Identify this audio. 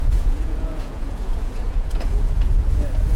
Soundscapes > Urban
LNDN SOUNDS 035
bustling, london, market, neighbourhood